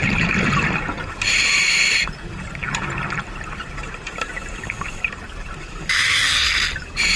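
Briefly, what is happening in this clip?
Scuba diver breathing underwater through a regulator.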